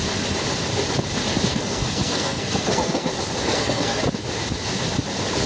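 Passenger train running along the line, heard from inside a coach at the window: a steady rumble with many short, irregular knocks from the wheels on the track.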